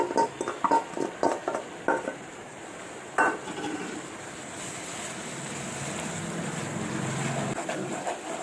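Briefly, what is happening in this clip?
A dozen or so quick metallic clinks and knocks from the steel bowl and utensils as grated coconut is knocked out into hot jaggery syrup.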